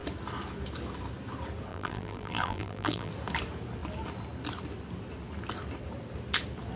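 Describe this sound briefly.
Close-up mouth sounds of a person eating french fries by hand: biting and chewing with irregular crunches and wet clicks, over a faint steady low hum.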